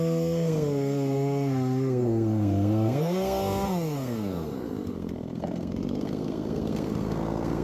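Two-stroke gas chainsaw cutting through a tree trunk, the engine pitch slowly sinking under load as the bar bites into the wood. About three seconds in it picks up briefly, then slows steadily down to a rough idle as the cut is finished, with a noisy rush over the idle while the tree goes over.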